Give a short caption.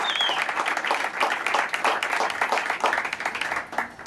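Audience clapping in applause.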